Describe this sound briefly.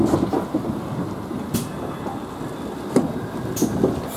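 GWR Manor class 4-6-0 steam locomotive 'Dinmore Manor' getting under way.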